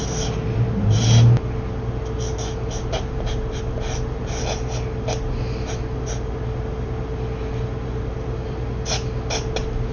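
Felt-tip marker drawing on paper: many short scratchy strokes as lines are inked, with a brief louder rustle about a second in, over a steady low hum.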